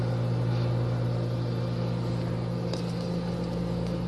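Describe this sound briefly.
Microwave oven running.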